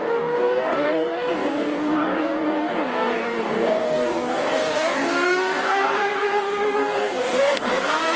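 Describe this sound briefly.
Several autocross superbuggies' engines racing in a pack on a dirt track. Many overlapping engines rev hard, their pitch climbing and dropping as they accelerate and lift.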